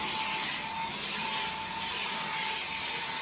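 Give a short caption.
Handheld belt sander running on a plywood sheet: a steady hiss of abrasive on wood over a motor whine.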